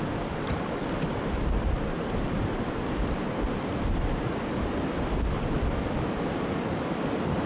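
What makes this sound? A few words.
river rapids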